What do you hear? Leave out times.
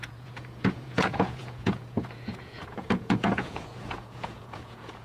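Garden fork being worked into horse manure in a galvanised metal raised bed.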